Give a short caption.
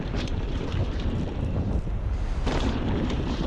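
Mountain bike ridden fast down a dirt forest trail: wind buffeting the microphone in a steady rumble, mixed with tyres on dirt and leaves and frequent knocks and rattles from the bike over rough ground.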